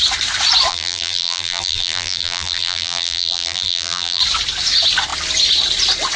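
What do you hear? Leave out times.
Birds chirping in quick, high-pitched, continuous twitters.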